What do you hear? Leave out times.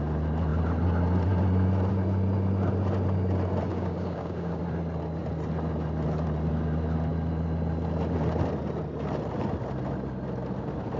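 Motorcycle engine running steadily at low road speed on a rough, potholed dirt road, with road noise underneath.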